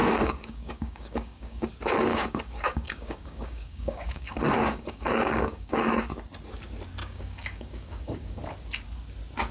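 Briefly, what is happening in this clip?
Close-miked mouth sounds of eating: wet chewing of crunchy vegetable gimbap and cup-noodle glass noodles, with many small clicks.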